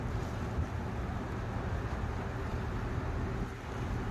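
Outdoor waterfront city ambience: a steady low rumble with wind buffeting the microphone.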